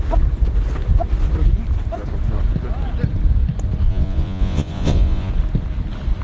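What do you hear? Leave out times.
Football being kicked and caught in a goalkeeper drill.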